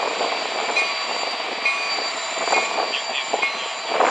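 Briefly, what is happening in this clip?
Union Pacific EMD SD70M diesel locomotive standing at the head of a freight train, its engine running with a steady hum.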